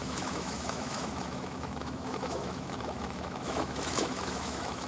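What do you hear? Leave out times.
A boat's engine drones steadily.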